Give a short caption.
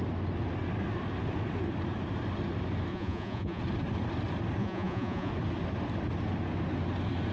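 Steady low rumble of a large Corsica Ferries car ferry's engines as the ship manoeuvres through the harbour.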